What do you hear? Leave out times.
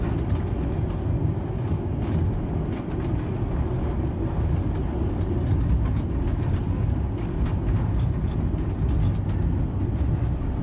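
Blackpool Western Train heritage tram running along the promenade tramway, heard from on board: a steady low rumble of wheels on rail and traction equipment, with scattered faint clicks.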